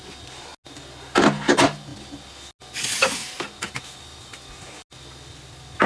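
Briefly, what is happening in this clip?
Kitchen items being handled in a string of sharp clicks and knocks, starting with a coffee machine's plastic drip tray being set down.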